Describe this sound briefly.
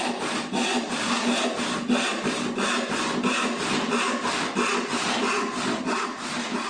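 Western handsaw rip-cutting a softwood board with rapid, even back-and-forth strokes.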